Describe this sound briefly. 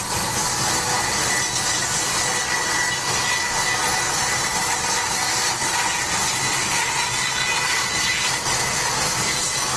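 Sawmill band saw running and cutting lengthwise through a log: a loud, steady noise that barely changes.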